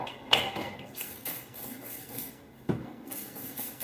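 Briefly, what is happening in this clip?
Star San sanitizer sprayed from a trigger spray bottle onto a glass carboy.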